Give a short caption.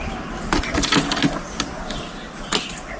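Birds calling: runs of short arching low notes repeated over and over, with higher chirps and scattered sharp ticks, busiest in a cluster of clicks late on.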